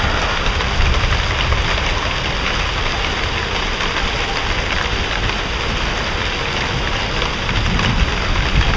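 Thunderstorm rain falling steadily while strong wind gusts, with the wind rumbling on the microphone.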